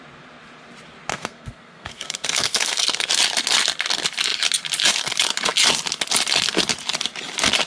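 Plastic wrapper of a Donruss football card pack being torn open and crinkled: a few soft clicks, then a dense crackle starting about one and a half seconds in and lasting to near the end.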